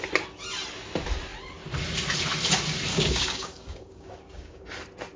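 Kitchen tap running into a sink for a couple of seconds, loudest in the middle, followed by a few light clicks near the end.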